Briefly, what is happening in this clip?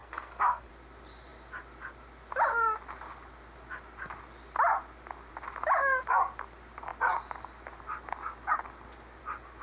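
A dog whining and yelping in many short, repeated cries, some sliding down in pitch.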